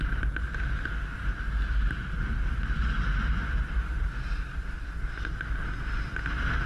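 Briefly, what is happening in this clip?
Wind rumbling on a camera microphone high on an open mountainside, a steady low buffeting with a constant hiss, broken by a few faint clicks.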